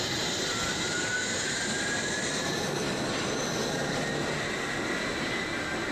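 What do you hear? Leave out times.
Wuppertal Schwebebahn suspended monorail car passing overhead: steel wheels running on the overhead rail with the electric drive whining.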